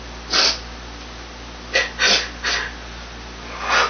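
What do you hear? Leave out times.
A woman crying quietly.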